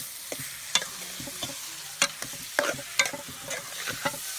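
Curried jackfruit sizzling as it fries in an aluminium pot, with a spoon stirring through it and clicking and scraping against the pot several times.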